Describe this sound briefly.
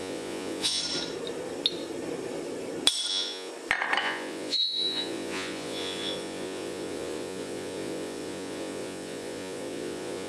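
Steel striking a steel anvil.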